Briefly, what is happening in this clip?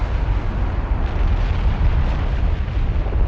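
Wind buffeting a microphone: a steady, deep rumbling noise with no tone or rhythm in it.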